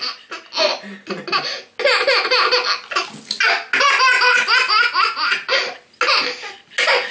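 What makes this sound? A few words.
baby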